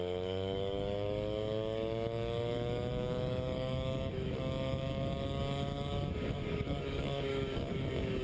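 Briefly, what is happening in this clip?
100cc McCulloch MC8 two-stroke kart engine running hard at racing speed.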